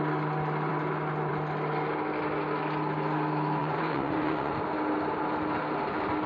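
Cliff railway's haulage cable and winding machinery running as the funicular cars are hauled along the track: a steady mechanical hum with a continuous whirring rattle.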